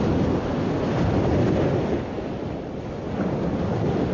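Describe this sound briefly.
Sea surf washing onto a beach.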